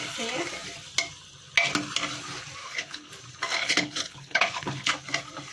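A metal ladle scraping and knocking against an aluminium pressure-cooker pot as chicken pieces are stirred into the masala gravy, over a hiss of frying. The knocks come at an irregular pace, several a second at times.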